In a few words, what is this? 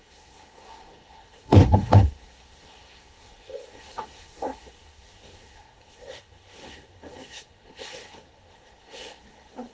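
thump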